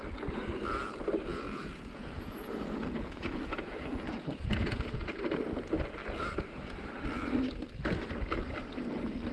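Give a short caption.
Mountain bike rolling down a dirt forest trail: a steady rumble of tyres on the ground, with rattling knocks from the bike over bumps.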